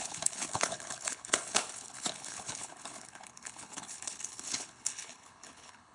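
Clear plastic shrink-wrap being torn and peeled off a DVD case, a dense crinkling and crackling that thins out and dies away about four and a half seconds in.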